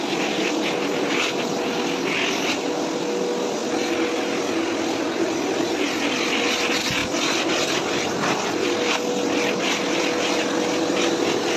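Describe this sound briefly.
A plastic rubbish bag crinkling in short bursts as it is handled over rubble.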